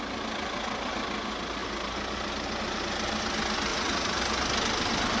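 A motor vehicle's engine running steadily, slowly growing a little louder.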